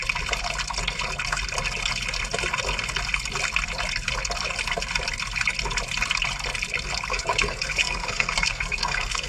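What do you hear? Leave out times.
LG top-load washing machine filling: water pours from the inlet onto the wet laundry and splashes into the tub, heard from inside the drum as a steady rush.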